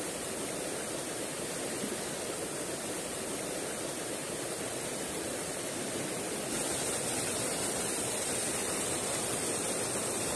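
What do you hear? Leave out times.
Rocky mountain creek running over boulders and small rapids: a steady rush of water.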